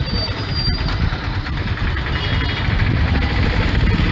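Street traffic: the steady rumble of vehicle engines running, with a couple of faint, brief high tones over it.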